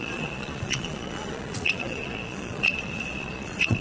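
Clapsticks struck in a slow, steady beat, four sharp, bright clicks about a second apart, keeping time for an Aboriginal unity dance.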